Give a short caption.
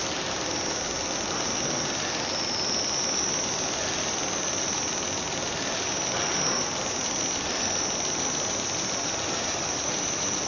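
Small electric motors of a found-object sound installation running together: a steady high-pitched squeal that wavers slightly in pitch, over a dense rattling hiss.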